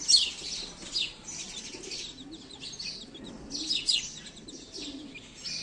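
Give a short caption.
Young chicks peeping in a steady stream of short, high cheeps, with a mother hen's lower clucks underneath.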